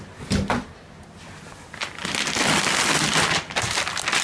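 Clear plastic bag crinkling and rustling as hands handle it and pull it off a shield replica, with a couple of faint rustles early and steady loud crinkling from about two seconds in.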